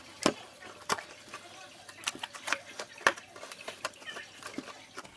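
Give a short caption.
Potting soil, roots and a cut-down plastic jug being handled over a foil tray.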